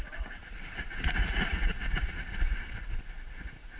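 Thumping and rubbing from a GoPro strapped to a poodle's back, the camera and its mount jostled as the dog moves, with a sharp knock about a second in.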